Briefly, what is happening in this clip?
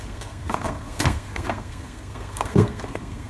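A cardboard LEGO box and its contents being handled on a table: scattered soft knocks and rustles.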